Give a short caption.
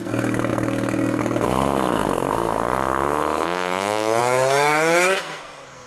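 Mazda FD RX7's turbocharged 13B rotary engine accelerating hard.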